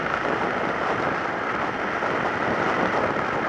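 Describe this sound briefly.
Steady wind and road noise rushing over a motorcycle-mounted action camera as a Suzuki SV650S's V-twin cruises.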